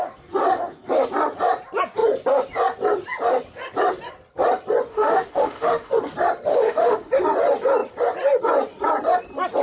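Two Malakli (Turkish mastiff) dogs barking at each other through kennel bars in quick short barks, about three a second, with a brief pause about four and a half seconds in.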